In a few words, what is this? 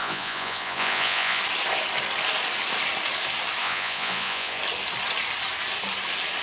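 frying chicken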